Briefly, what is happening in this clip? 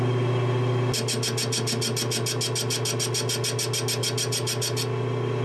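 Metal lathe running with a steady motor hum while a carbide-insert tool faces the steel backing plate of a six-jaw chuck, which is out of true.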